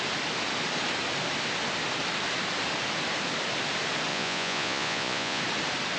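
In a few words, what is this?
river rapids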